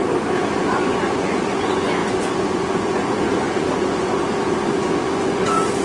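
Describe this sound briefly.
Steady hum and drone inside a TTC transit vehicle stopped in traffic.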